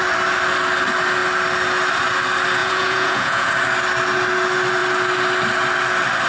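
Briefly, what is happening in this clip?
Chovery CL.1 window-cleaning robot running on a glass pane: its suction fan makes a steady whirring hiss with one constant hum note, holding it to the glass as it crawls. It is working as it should.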